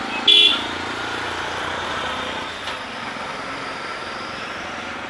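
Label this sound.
vehicle horn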